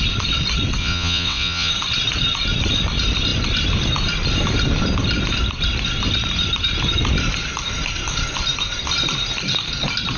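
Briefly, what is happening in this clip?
Horse hooves clip-clopping steadily on the road as the horse pulls an open carriage, over a constant rumble and hiss of the moving ride.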